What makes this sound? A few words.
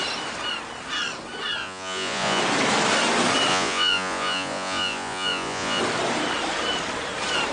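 ocean waves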